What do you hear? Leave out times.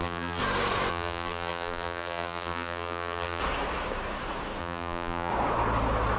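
KT-1B turboprop trainer aircraft flying past.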